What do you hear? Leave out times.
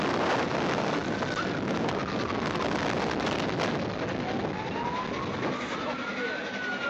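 Passenger carriages of a departing steam train rolling past on the rails, a rush of noise with clacks that fades as the train draws away.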